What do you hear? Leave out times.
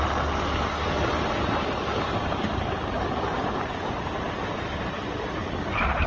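A motor vehicle on the move along a highway.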